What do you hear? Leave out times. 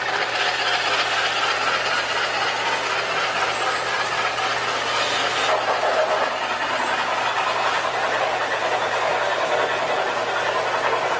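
O-gauge model trains running on a layout: a steady rolling rumble of metal wheels and motors on the track, with a steady low hum underneath.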